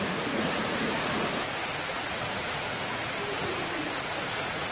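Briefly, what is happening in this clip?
Shallow river running over rocks with a steady rush.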